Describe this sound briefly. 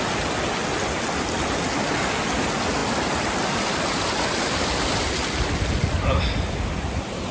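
Small glacial meltwater stream rushing steadily.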